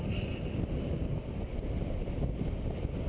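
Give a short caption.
Steady, low wind rumble buffeting the microphone of a paraglider pilot's camera in flight.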